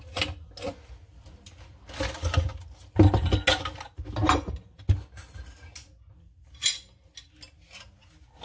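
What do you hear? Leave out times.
Tools and plumbing parts being handled under a sink: irregular metallic clinks, knocks and rattles over low handling thumps.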